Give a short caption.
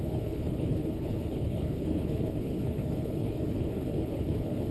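Inside the cabin of a Boeing 747-400 taxiing, its General Electric CF6-80C2 turbofans running at low thrust give a steady engine rumble with airflow hiss.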